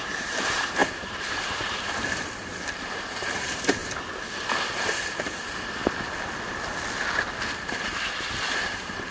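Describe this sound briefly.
Sea water rushing and splashing past a sailing yacht's bow under way, with wind buffeting the microphone.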